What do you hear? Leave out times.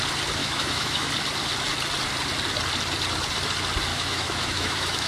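Steady trickle and rush of running water from a garden pond's water feature.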